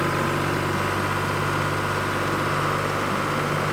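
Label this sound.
tractor engine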